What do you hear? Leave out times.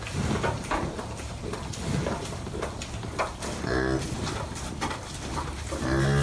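Cow mooing low to her newborn calf.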